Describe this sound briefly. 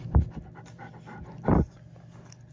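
A dog panting close to the microphone.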